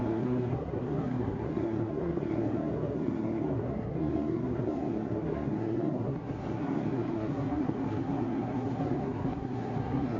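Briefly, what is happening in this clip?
Powerboat's 460 cubic-inch Ford big-block V8 running hard at speed.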